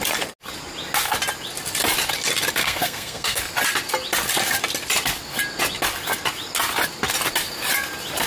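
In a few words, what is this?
knocking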